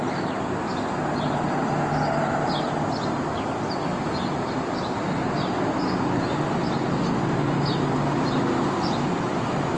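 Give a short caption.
Steady hum of street traffic with many short, high bird chirps scattered throughout.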